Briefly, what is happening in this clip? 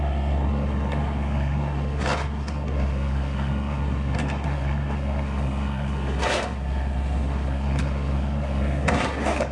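Yanmar ViO45-5 mini excavator's 2.19 L four-cylinder diesel engine running steadily as the machine swings and works its boom and blade.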